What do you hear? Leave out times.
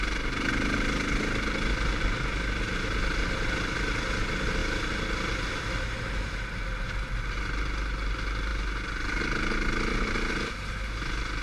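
KTM 450 dirt bike's single-cylinder four-stroke engine running under way, its pitch rising and falling as the throttle opens and closes.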